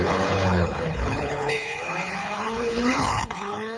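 Rally car engine revving hard as the car passes, its pitch climbing and dropping with the throttle and gear changes. A brief high-pitched whine comes about halfway through. The sound breaks off for an instant near the end, and the engine climbs again.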